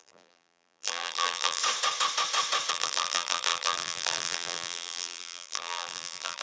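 Nissan 240SX four-cylinder engine cranking on its starter with starting fluid in the intake, a rhythmic whirring chug that cuts in suddenly about a second in and does not settle into running. It won't catch because the distributor is 180 degrees out.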